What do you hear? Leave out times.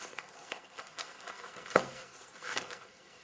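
Stiff, crumpled paper pages of a handmade drawing book crinkling and crackling in irregular snaps as hands turn them and close the book.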